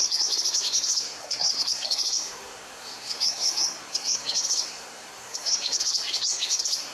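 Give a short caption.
Bird-lure recording of minivet calls.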